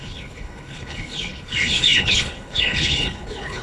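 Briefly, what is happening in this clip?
Birds chirping.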